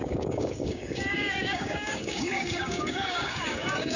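Voices of people talking and calling out, fairly high-pitched, with a low rumble during the first second.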